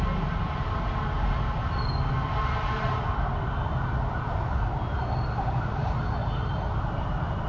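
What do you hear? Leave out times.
Dense city road traffic of motorcycles and cars in a steady rumble.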